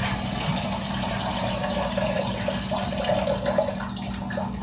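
Water running steadily, with a low steady hum underneath.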